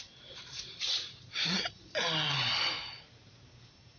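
A man sighing: a sharp breath about a second in, then a long voiced sigh of nearly a second that falls steadily in pitch.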